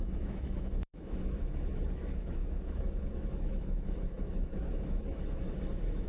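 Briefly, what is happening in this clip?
Tata Intra V50 pickup truck driving at highway speed, heard from inside the cab: a steady engine and road rumble.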